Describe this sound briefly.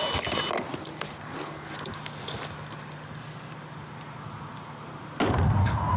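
Scattered clicks, clanks and rattles of hands tinkering on a toy ride-on dune buggy.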